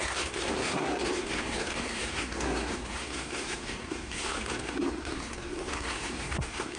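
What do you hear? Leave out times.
Rustling and crinkling of blankets and a plush toy as puppies are handled and played with, full of small scratchy clicks. One sharp knock.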